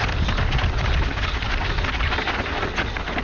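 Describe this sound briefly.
Wind buffeting the camera microphone as a mountain bike descends fast over rough, rocky ground, with the tyres, chain and frame clattering and knocking.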